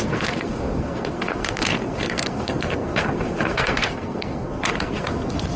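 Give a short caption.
Large paper topographic map rustling and crinkling in short, irregular crackles as it is unfolded and spread open.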